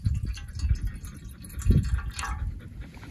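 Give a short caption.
Scattered light clicks and knocks of camp cooking gear being handled: a cartridge gas stove and an aluminium mess tin.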